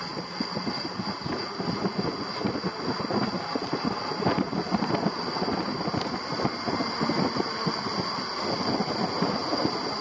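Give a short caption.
Wind buffeting the microphone, with road and engine noise and rattling from an open vehicle riding down a mountain road.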